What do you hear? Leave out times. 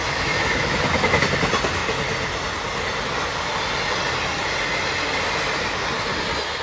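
Passenger train coaches behind a WAP-7 electric locomotive rolling past close by.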